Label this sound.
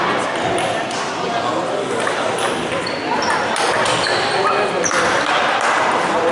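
table tennis ball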